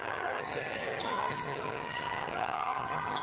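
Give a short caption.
The live sound of a basketball game in a large gym: many overlapping voices of players and spectators, with a basketball being dribbled on the hardwood.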